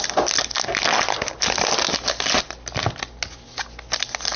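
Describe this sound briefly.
Sealed 2018 Panini Classics football card packs being torn open, their wrappers ripping and crinkling in a run of irregular rustling bursts with short pauses between packs.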